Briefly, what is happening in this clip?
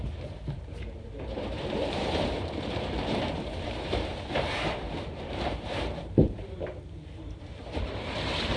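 Blue nylon fabric of a pop-up dog agility tunnel rustling and crinkling as it is pulled open and handled, with scattered knocks.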